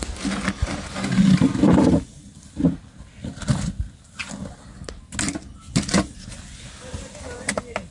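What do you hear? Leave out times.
Flatbread baking on a domed iron griddle over an open wood fire: scattered sharp clicks and knocks from the fire and from the bread being handled on the griddle.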